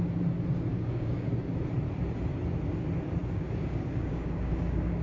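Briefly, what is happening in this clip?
Interior running noise of a moving TTC Toronto Rocket subway train.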